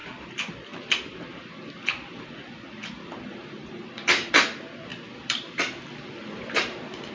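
A series of short, sharp slurps and mouth smacks from sucking cooked freshwater snails out of their shells while eating, the loudest pair about halfway through.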